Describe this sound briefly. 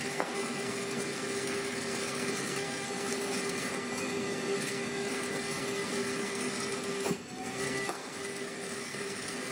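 A cricket bowling machine's spinning wheels hum steadily.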